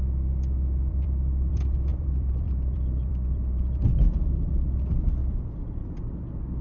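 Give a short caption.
Car driving on an open road, heard from inside the cabin: a steady low rumble of engine and tyres.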